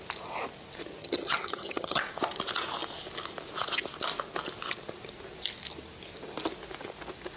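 Close-miked eating: a person biting and chewing food, with irregular sharp crunchy clicks throughout.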